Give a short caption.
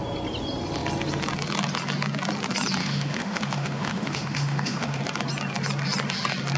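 Small birds chirping faintly now and then over a soft background.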